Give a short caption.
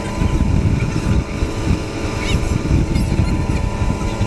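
Motorboat engine running steadily.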